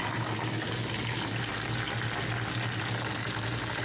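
Chicken fingers frying in hot oil: a steady sizzle with small crackles, over a steady low hum.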